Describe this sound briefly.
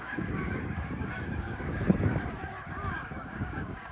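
A large flock of geese honking in flight: many overlapping calls forming a dense, continuous chorus.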